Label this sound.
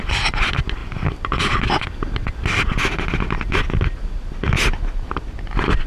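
snowboard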